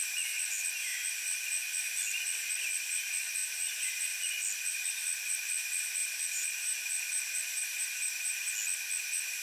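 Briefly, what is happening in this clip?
A chorus of katydids calling: a steady, high-pitched insect drone made of several continuous shrill tones, the highest pulsing rapidly and evenly.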